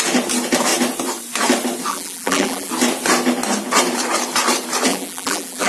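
Metal spoon scraping and knocking against a kadhai while stirring a thick spice paste being roasted in it, about three strokes a second, over a steady low hum.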